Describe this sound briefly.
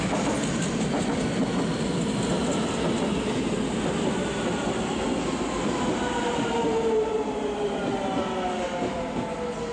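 Nagoya Higashiyama Line subway train running into an elevated station: a rumble building.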